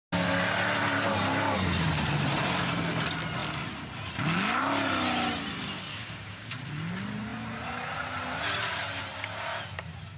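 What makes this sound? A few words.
4x4 vehicle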